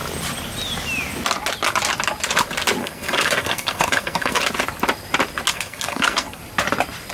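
Plastic flour bag crinkling and rustling as flour is shaken out of it into a stainless steel bowl: a dense run of quick, irregular crackles from about a second in until near the end.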